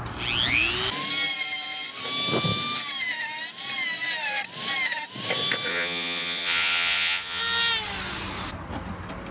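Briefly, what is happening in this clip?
A screwdriver prying and scraping at the rusty pressed-steel tabs of a toy truck's body and frame, with sharp metal clicks.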